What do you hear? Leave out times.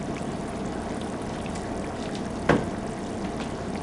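Water bubbling at a rolling boil in a pot on a gas stove, a steady rushing sound.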